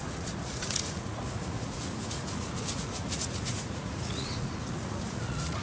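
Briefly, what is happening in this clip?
Scattered light clicks and crackles as a kitten scrabbles on a wicker chair seat and a tinsel wand toy rustles against it, over a steady low background hum.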